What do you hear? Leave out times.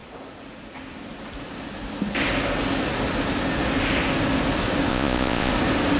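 Snooker balls clicking.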